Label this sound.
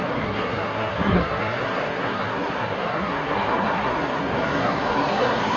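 diesel locomotive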